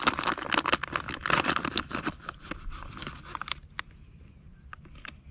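Plastic bag of shredded cheese crinkling and rustling as the cheese is shaken out of it and sprinkled by hand. Dense for about three seconds, then thinning to scattered crackles that die away about four seconds in.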